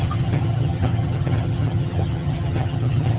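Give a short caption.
Threshing machine running steadily while threshing cowpea, with a constant low hum and scattered light ticks.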